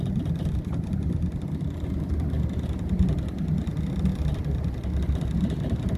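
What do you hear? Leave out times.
Engines of the high-speed boat Thunder Child, a steady low drone as it runs at speed across the water.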